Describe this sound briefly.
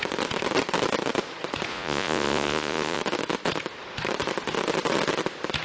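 Professional display fireworks: a dense barrage of aerial shells launching and bursting, heard as rapid overlapping bangs and crackles that thin out briefly a few times.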